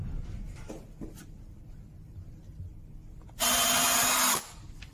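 Cordless drill running in one short burst of about a second, boring a small hole into wood with a thin twist bit. It starts about three and a half seconds in and stops abruptly.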